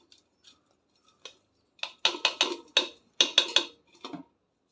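Stainless-steel mixer-grinder jar knocked repeatedly against a steel wire-mesh strainer to shake out ground peanut powder. A few faint clicks come first, then about two seconds in a quick run of about ten sharp metallic taps.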